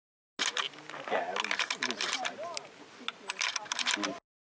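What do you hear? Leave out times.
Brief snippet of people's voices talking, mixed with many sharp, irregular clicks or knocks.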